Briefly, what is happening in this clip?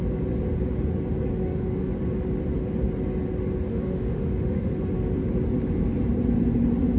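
Airbus A320neo's turbofan engines and airframe rumble heard from inside the passenger cabin.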